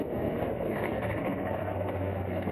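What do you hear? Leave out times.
Golf Mk2 1.8T's turbocharged four-cylinder engine pulling along the road, heard from the bonnet under heavy wind and road noise.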